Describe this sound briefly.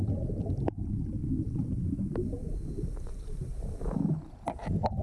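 Muffled underwater rumble and bubbling from a scuba diver's regulator, heard through a camera's waterproof housing.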